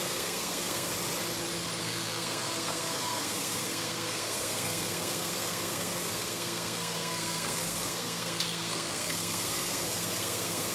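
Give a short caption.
Komatsu tracked excavator's diesel engine running steadily under load as the boom and bucket work at the wall, its low hum dipping and returning now and then.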